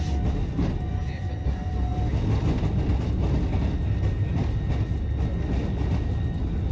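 Tram rolling along its rails with a steady low rumble. A held whine stops about two seconds in.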